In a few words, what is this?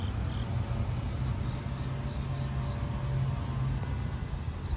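cricket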